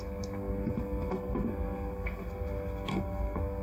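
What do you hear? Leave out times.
A handful of light clicks and knocks as black folding knives are set down and shifted against each other on a wooden tabletop.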